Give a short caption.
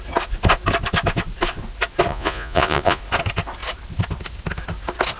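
Drywall knife scraping old joint compound out of a drywall seam, in short irregular strokes with sharp scratches and clicks.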